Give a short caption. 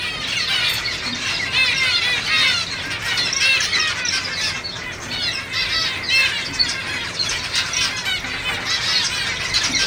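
A continuous chorus of short, overlapping chirps from many zebra finches calling at once.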